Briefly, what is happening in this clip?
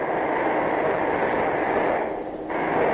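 Hydraulic riveter closing red-hot rivets on a locomotive boiler casing.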